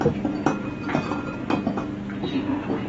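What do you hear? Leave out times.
A metal utensil stirring liquid jello in a glass bowl, making light, irregular clinks and scrapes of metal against glass.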